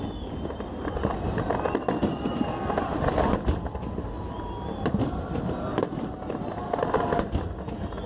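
Aerial firework shells bursting: about a dozen sharp bangs at uneven intervals, roughly one a second, over a steady background noise.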